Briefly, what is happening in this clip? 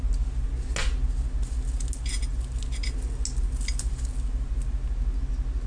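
Jewellery pliers opening and closing a metal jump ring, with small scattered clicks and clinks of the tool, the ring and the beaded chain being handled.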